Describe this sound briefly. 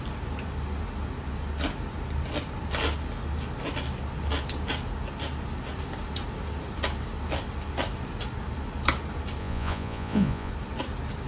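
Person eating close to the microphone: scattered small clicks and smacks of chewing and of a plastic fork against plastic packaging, over a steady low hum.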